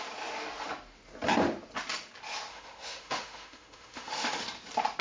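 Handling noises from a cardboard model kit box and its contents: irregular rustling, scraping and light knocks, the loudest about one and a half seconds in.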